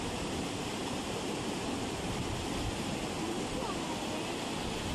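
Water gushing out of a dam sluice gate and pouring into a shallow, churning pool below, a steady rushing noise.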